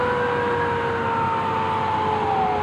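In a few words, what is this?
siren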